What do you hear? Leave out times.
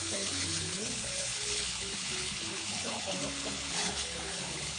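Small dried fish (ndakala) frying with onions and peppers in hot oil in a pan, sizzling steadily while a spatula stirs them.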